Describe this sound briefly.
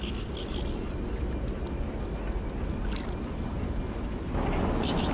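Open riverside ambience.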